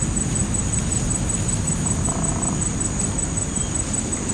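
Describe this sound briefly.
Outdoor ambience: a faint, uneven low rumble of wind on the microphone under a steady, high-pitched pulsing insect trill.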